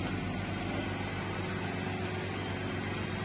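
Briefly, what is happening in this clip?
Automatic cap assembly machine running steadily, with a constant motor hum and mechanism noise.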